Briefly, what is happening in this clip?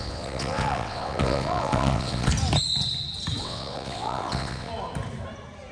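Live basketball play in a gymnasium: the ball bouncing on the hardwood floor amid shouting voices from players and spectators, echoing in the large hall.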